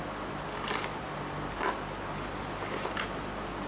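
Handling noise from a small unpowered pump and its cables being turned over in the hands: three light clicks, the middle one the loudest, over a steady low hum.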